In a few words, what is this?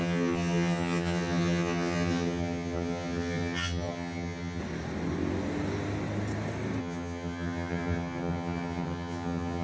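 vehicle engine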